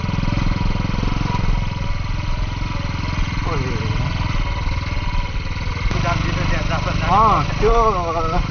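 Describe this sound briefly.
Motorcycle engine running steadily at low speed while the bike rides over a rough dirt track, a dense even pulsing rumble throughout.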